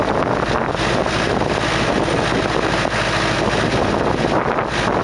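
Burning prairie grass in a controlled burn: the flame front gives a loud, dense, steady crackling rush, with a tractor engine running close by underneath it.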